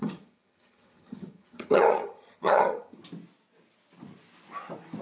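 Dog barking in fear at a broom pushed toward it: two loud barks, about two seconds in and again just under a second later, with softer sounds between.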